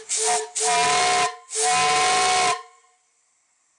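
Brass steam whistle on a steam boiler, blown by a hand lever. It gives two short toots, then two blasts of about a second each, sounding several notes together over a hiss of steam. Really loud.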